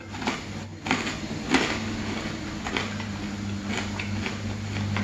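Close-up mouth sounds of chewing toast soaked in hot chocolate: irregular small crunches and wet clicks, about one every half second to a second. A steady low hum sits underneath.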